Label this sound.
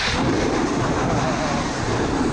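wind noise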